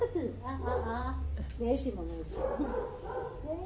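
A Rottweiler vocalizing in a string of short, wavering calls while being petted, mixed with a woman's voice. A steady low hum runs under the first half.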